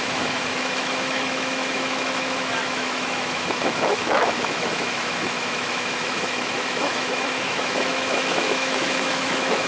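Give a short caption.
Fire engine running steadily while it pumps water to a hose line: a constant mechanical drone with a steady hum.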